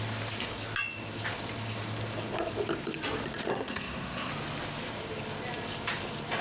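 A metal spoon stirring and scraping in a small ceramic bowl as a salad is tossed, with scattered light clinks: one sharper ringing clink about half a second in, and a quick run of clinks around the middle. A steady low hum runs underneath.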